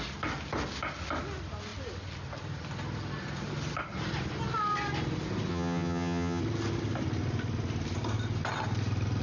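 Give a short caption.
Cleaver chopping pork on a round wooden chopping block.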